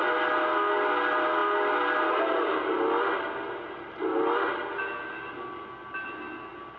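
Three-rail O-scale model of a streamlined Norfolk & Western K2a 4-8-2 steam locomotive sounding its recorded multi-chime steam whistle through its onboard sound system: one long blast of about three seconds, then a short blast about four seconds in.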